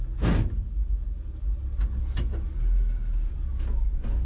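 Steady low rumble of a 1970 Chevy C10's straight-six engine and road noise inside the cab while driving, with a short loud rasp about half a second in and a few sharp clicks. The steering column grinds as the wheel is turned, a noise the owner says has always been there.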